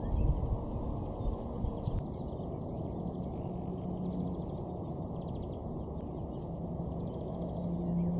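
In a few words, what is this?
bird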